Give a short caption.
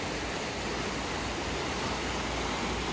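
Fast-flowing glacial river rushing steadily over rapids, a constant loud roar of churning whitewater.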